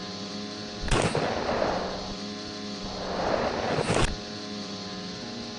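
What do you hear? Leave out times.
Three gunshots ring out.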